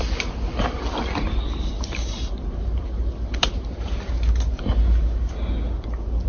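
Hands handling small plastic drip-irrigation fittings and tubing at a tap: faint scattered clicks and rustles, with one sharper click about three and a half seconds in.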